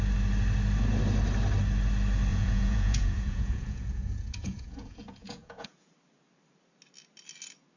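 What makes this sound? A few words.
lathe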